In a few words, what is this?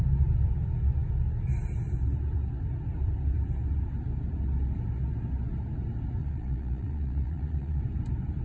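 car interior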